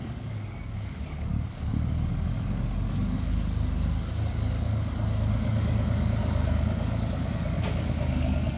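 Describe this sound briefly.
The diesel engine of a small dump truck running close by as the truck moves off, loud and steady with a low note.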